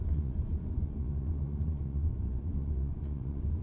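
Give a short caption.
Steady low rumble of road and engine noise heard inside a moving car's cabin.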